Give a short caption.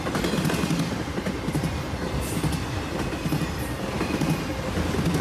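BNSF intermodal freight train rolling past on the near track, TTX flatcars carrying highway trailers: a steady rumble of steel wheels on rail with repeated clickety-clack as the wheel sets cross rail joints.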